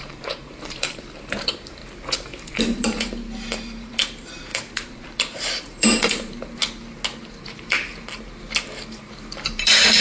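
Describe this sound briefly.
Close-miked eating: cutlery clinking and scraping against a plate, with chewing in between.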